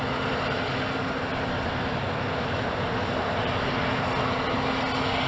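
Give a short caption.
Claas Lexion combine harvester running steadily while cutting and threshing standing grain: a continuous engine and machinery drone with a steady hum.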